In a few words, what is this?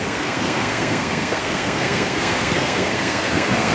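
ocean waves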